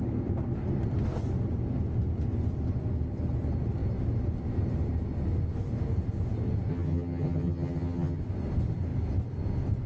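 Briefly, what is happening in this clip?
Cabin noise of a Boeing 787-9 rolling out on the runway just after touchdown.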